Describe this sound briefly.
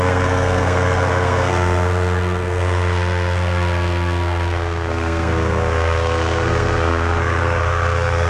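Paramotor engine and propeller running steadily in flight, a loud low drone.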